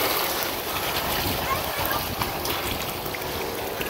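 Lake water lapping and sloshing close to the microphone, with wind noise on the microphone.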